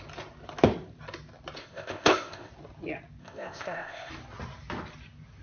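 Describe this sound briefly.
Hands handling unboxing packaging: cardboard box and plastic pieces being picked up and set down on a tabletop, giving a string of irregular sharp taps and clicks with rustling between them.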